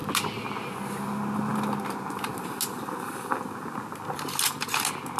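Sharp metallic clicks of a scoped hunting rifle being handled and loaded, about six of them spread across a few seconds, the loudest two near the end.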